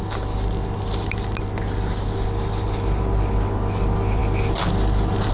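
Thin yufka pastry sheet rustling and crinkling against baking paper as it is lifted and spread out by hand, with two sharp little clicks about one and a half seconds in and another near the end, over a steady low hum.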